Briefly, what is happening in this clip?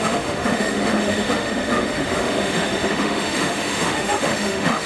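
A train running past with a steady clatter of wheels clicking over rail joints.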